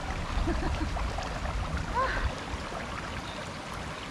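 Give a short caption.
Steady rushing noise.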